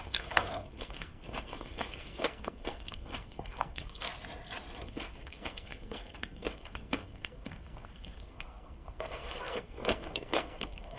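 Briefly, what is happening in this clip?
Close-miked chewing and crunching of mouthfuls of bibimbap mixed with raw spring cabbage geotjeori and julienned radish salad: irregular wet crunches.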